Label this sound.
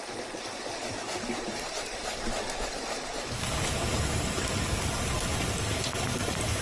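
grater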